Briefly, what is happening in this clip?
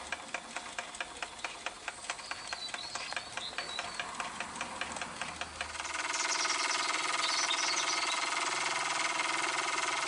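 Small model steam engine with an oscillating cylinder running on steam: its exhaust puffs and clicks in a fast, even beat.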